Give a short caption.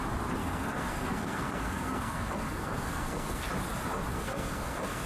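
0-4-0 saddle-tank steam locomotive working a train, its chuffing exhaust beats growing louder and more distinct as it comes close, with steam hissing strongly as it passes underneath. The coaches follow it past.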